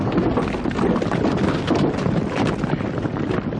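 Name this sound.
vehicle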